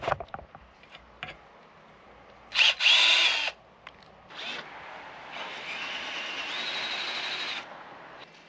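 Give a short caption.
A power drill running in several separate bursts with short pauses between, its whine wavering in pitch as the load changes. A steady hiss comes first.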